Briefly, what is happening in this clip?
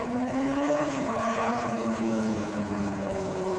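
Suzuki sport bike's exhaust as the bike accelerates hard.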